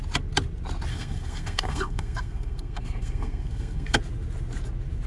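Scattered light clicks and taps of hands working a plastic brake light switch into its bracket under a car's dashboard, over a steady low hum.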